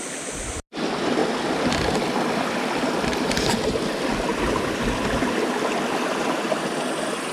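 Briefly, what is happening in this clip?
Mountain stream rushing steadily.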